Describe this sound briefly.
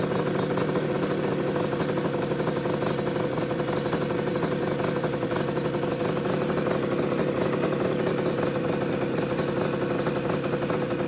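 1972 Yamaha R5C's air-cooled two-stroke twin idling steadily at about 2,000 rpm while warming up after a cold start.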